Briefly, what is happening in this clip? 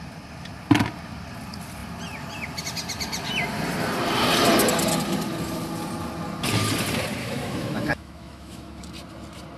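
Roadside outdoor sound.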